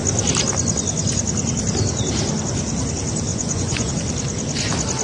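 Crickets trilling: a high, rapid, even pulsing that runs on steadily, over a low background rumble with a few faint clicks.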